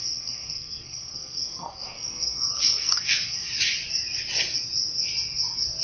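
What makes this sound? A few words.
insect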